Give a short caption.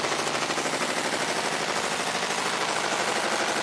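Fiber laser engraving the steel head of a sledge hammer: a steady, rapid crackling buzz as the pulsed beam ablates the metal.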